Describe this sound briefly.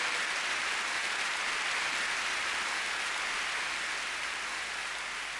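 Audience applauding after a live band performance.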